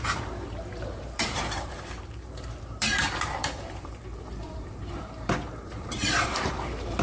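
A spoon or ladle stirring noodles in a pot of soupy pork gravy, knocking and scraping against the pot about five times.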